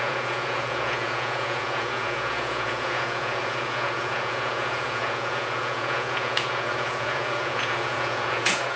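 Metal lathe running steadily with a hum, spinning a shaft coated in lapping compound while a split bearing block is held and rubbed on it to lap the bore to fit. A sharp metallic click near the end.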